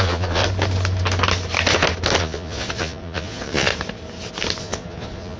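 Sheets of printed paper rustling and crinkling as they are handled and unfolded, in a run of short crackles that is busiest in the middle.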